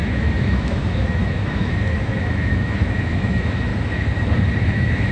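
Steady cabin running noise inside an N700S Shinkansen car at speed: a constant low rumble of wheels and rushing air, with a faint steady high tone above it.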